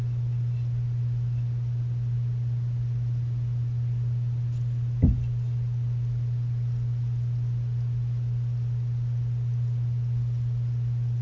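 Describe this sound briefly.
Steady low hum of a submersible aquarium filter pump, heard underwater. A few sharp knocks and taps break in.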